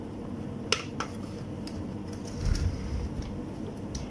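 A few faint clicks, two close together about a second in, and a soft low rumble near three seconds: light handling on a workbench.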